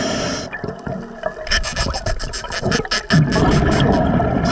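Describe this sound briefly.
A diver breathing through an Atomic scuba regulator underwater: each exhale is a loud burst of rumbling, gurgling bubbles, and some breaths carry a short high hiss from the regulator.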